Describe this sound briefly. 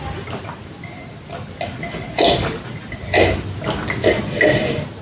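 A person drinking water from a glass in a series of short gulps and swallows, spaced unevenly.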